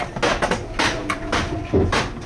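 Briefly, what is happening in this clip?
Footsteps.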